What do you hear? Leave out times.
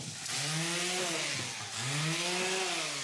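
Electric random orbit sander sanding the fresh-cut edges of softwood table frames, running in stretches with short breaks between, its motor pitch rising and falling with each pass.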